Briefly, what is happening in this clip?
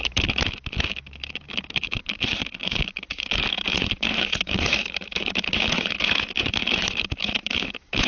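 A Rubik's cube being handled and turned by fingers right against the microphone of a camera mounted on it: a rapid, irregular clatter of plastic clicks, scrapes and rubbing, over a steady high-pitched hiss.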